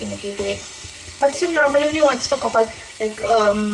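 A woman's voice in short phrases, about one and a half seconds in and again near the end, with a quieter gap near the first second.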